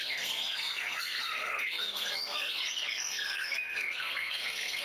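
Several caged white-rumped shamas singing at once, their rich whistled phrases and rapid pitch glides overlapping without a break.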